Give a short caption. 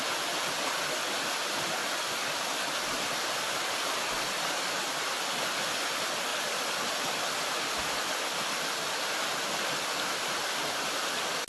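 Mountain stream rushing and splashing over rocks: a steady, dense rush of water.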